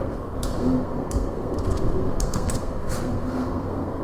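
Computer keyboard keystrokes and mouse clicks: irregular sharp clicks, some coming in quick groups of two or three.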